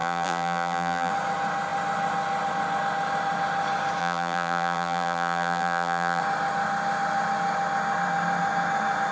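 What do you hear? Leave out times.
Roco H0-scale model of a PKP ST44 diesel locomotive running slowly.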